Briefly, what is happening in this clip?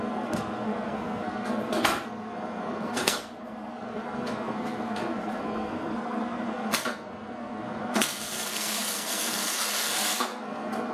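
Electric arc welder tack-welding a steel axle bearing bracket onto a go-kart frame. A few sharp knocks come first.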